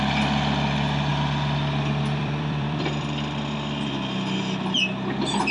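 Kubota U50 mini excavator's Kubota V2203 diesel engine running steadily as the machine travels and turns. A few sharp clanks and short squeaks come in near the end.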